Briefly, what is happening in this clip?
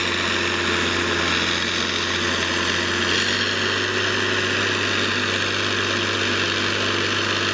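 Massey Ferguson 6480 tractor's six-cylinder diesel engine running hard as the tractor drags a seven-shank subsoiler through the soil.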